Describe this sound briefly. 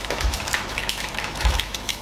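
Crunching and chewing of crispy bánh xèo (Vietnamese rice-flour crepe) wrapped in lettuce leaves, a run of small crackles with a few dull low thumps.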